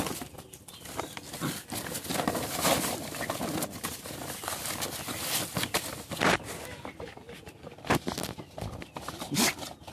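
Puppies and their mother dog scuffling and moving about on a plastic tarp: rustling and scraping with a few sharp knocks, the loudest about six seconds in.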